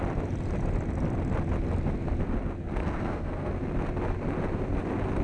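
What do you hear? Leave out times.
Wind rushing over a helmet-mounted camera microphone at road speed, with a motorcycle engine note rising and falling faintly underneath.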